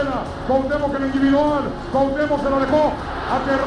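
A man speaking in short phrases: match commentary from the football broadcast being watched.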